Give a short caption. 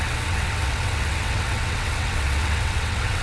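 Steady low electrical hum with an even hiss: the recording's background noise floor, with nothing else happening.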